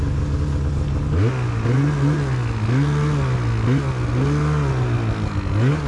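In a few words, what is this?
snowmobile engine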